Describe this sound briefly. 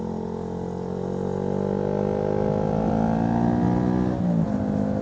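Honda CB125R's single-cylinder four-stroke engine through a LeoVince LV One Evo aftermarket exhaust, heard from on the bike while riding. The engine note rises under throttle and drops as the rider rolls off and changes gear, several times.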